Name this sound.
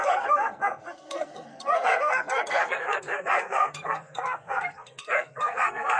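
dog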